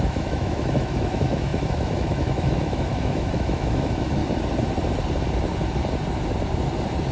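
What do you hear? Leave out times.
Steady road and tyre noise inside a moving car's cabin, with the air-conditioning fan blowing.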